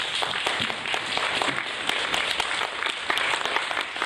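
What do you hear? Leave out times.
Audience applauding, many hands clapping at once.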